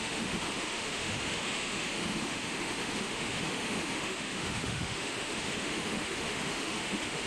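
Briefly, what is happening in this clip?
Dog sled gliding over snow.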